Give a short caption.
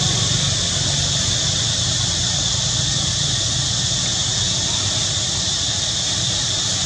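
Steady, high-pitched chorus of insects buzzing and trilling without pause, over a low rumble.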